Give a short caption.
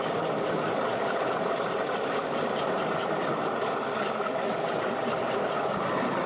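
A 7mm-scale model Class 50 diesel locomotive running with a train of coal wagons: a steady diesel engine sound from the sound-fitted model, with the rolling of the wheels on the track.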